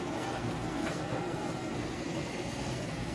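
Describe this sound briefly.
A half-horsepower water pump running steadily with a low hum, while the water it returns churns and splashes in the hot tub.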